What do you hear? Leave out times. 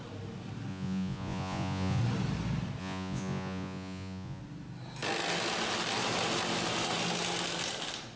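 Electric sewing machine stitching a gold lace border onto net fabric. It runs in bursts.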